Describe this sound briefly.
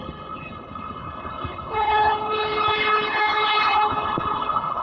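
Approaching Vande Bharat Express sounding its horn.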